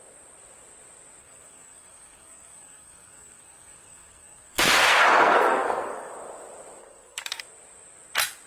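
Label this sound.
rifle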